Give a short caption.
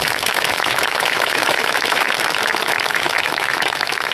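Crowd applauding, a dense steady clatter of clapping.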